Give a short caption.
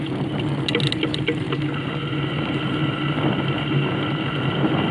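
Steady low motor hum and rattling from the small vehicle carrying the camera as it rolls along a tarmac path.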